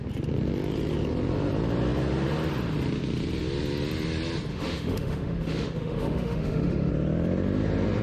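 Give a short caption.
A motor vehicle's engine running steadily, its pitch slowly rising and falling as it speeds up and eases off.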